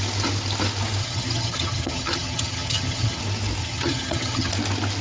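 Chicken pieces frying in oil and onion-tomato masala in a kadai: a steady sizzle with scattered sharp crackles and pops.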